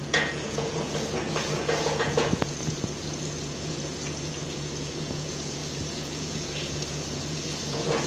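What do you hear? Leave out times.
Potatoes frying in oil in a nonstick frying pan on a gas burner.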